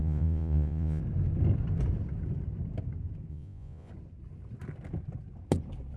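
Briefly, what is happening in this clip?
Vehicle driving on a dirt road, heard from inside: a steady low rumble of engine and tyres on the sandy surface.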